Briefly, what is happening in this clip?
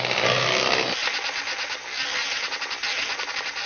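Electric hand mixer running steadily, its beaters whisking a thin chocolate cake batter in a bowl.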